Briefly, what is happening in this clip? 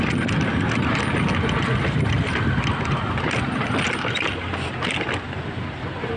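Traffic and road noise heard from a moving cycle rickshaw.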